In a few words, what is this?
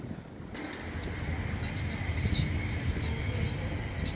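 construction site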